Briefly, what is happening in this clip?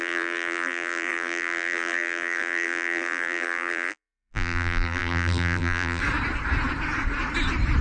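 Massed calling of a huge flock of domestic ducks, a continuous dense chorus of quacks from thousands of birds.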